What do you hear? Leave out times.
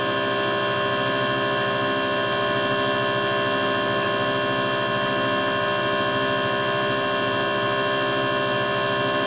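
Common rail injector test bench running: its drive motor turns the high-pressure pump at 800 rpm and holds rail pressure at 100 MPa while a Bosch injector is tested. It makes a steady mechanical hum and whine that does not change.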